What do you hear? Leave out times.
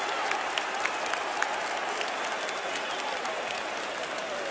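A football stadium crowd clapping: a dense patter of applause from thousands of fans.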